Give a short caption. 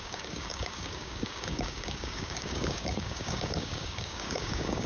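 Bicycle being ridden through snow: a steady low rumble with irregular knocks and rattles. One sharp click late on is the loudest sound.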